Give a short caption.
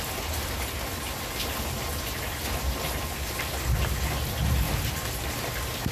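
Steady rain falling in a thunderstorm.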